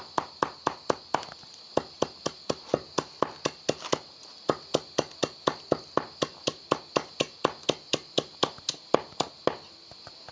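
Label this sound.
knife chopping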